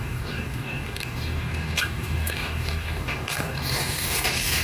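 Close-up mouth sounds of a man biting and chewing steamed snake meat: wet smacks and a few sharper crunches, the loudest about two seconds in.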